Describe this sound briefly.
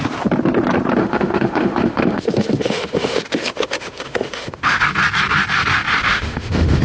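Rapid, repeated scrubbing strokes of car detailing: a detailing brush working through thick foam on an alloy wheel.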